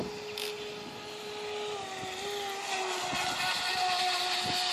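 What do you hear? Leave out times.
Pro Boat Formula Fastech RC boat's brushless electric motor and plastic Octura propeller whining at speed, the pitch shifting as the throttle and load change.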